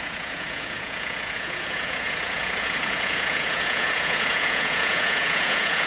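Fire engine idling: a steady engine hum with a thin, steady high whine, growing gradually louder.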